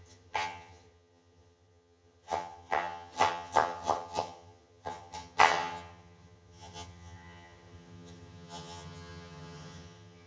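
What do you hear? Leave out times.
Knife chopping on a cutting board.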